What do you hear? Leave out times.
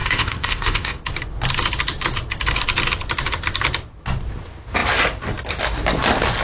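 Rapid clicking of typing on a computer keyboard.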